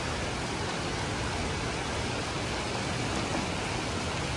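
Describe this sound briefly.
Very heavy rain pouring onto wet stone paving, a dense, steady hiss of splashing drops.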